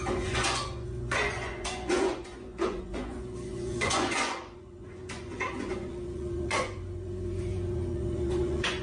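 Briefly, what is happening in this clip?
Metal baking pans clattering and knocking as they are pulled out of the storage drawer under an oven, a string of separate clanks of varying loudness. A steady hum runs underneath.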